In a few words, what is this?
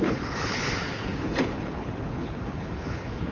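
traffic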